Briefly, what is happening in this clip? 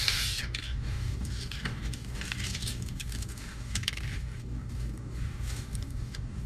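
Aerosol spray paint cans hissing in short bursts through stencils.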